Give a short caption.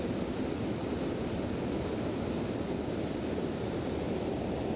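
Rushing whitewater creek.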